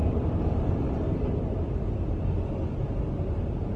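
Steady low rumble of engine and road noise heard inside a car's cabin as it creeps along in slow traffic.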